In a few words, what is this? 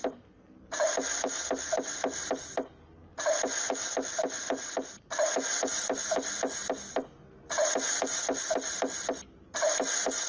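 knife chopping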